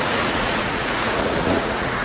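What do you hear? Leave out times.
Onboard sound of a Mako FPV flying wing in flight: loud wind rush over the airframe with the electric motor and propeller whining, the pitch wavering with throttle.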